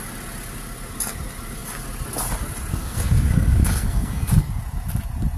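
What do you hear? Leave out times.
A car engine idling steadily.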